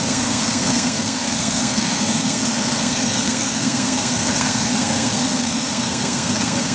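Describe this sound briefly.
Steady hum and hiss of chicken and coriander frying in a wide pan on a gas stove.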